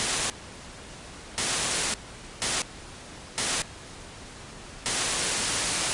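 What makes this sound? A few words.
TV static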